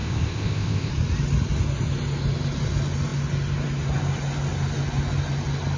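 Large fishing vessel's diesel engine running with a steady low hum, over a hiss of water.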